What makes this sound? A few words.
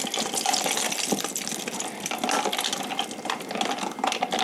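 ice cubes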